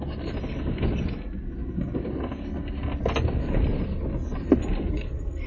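Jeep Wrangler Rubicon crawling slowly over a rutted snowy trail, heard from inside the cab: a steady low engine and drivetrain rumble. A few sharp knocks come as it jolts over the ruts, the loudest right at the start, and others about three and four and a half seconds in.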